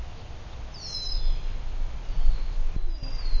Philadelphia suburb bird songs
Sunset bird songs recorded outside of Philadelphia, PA, USA, in May of 2020.
ambient, spring, nature, ambience, field-recording, birds, ambiance